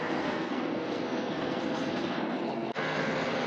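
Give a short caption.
Tractor engine running loud and steady with a high thin whine over it, just after a call to start it up and run hydraulic remote number one.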